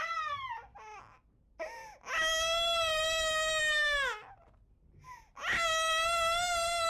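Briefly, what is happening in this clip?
An eight-month-old baby crying hard.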